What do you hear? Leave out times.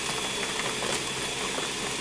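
Countertop blender running at high speed, blending ice and liquid into a frozen margarita slush: a loud, steady motor whine.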